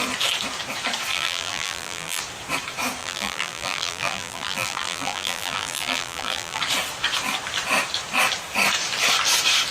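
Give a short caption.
A dog fussing close by: a stream of irregular clicks and scuffles.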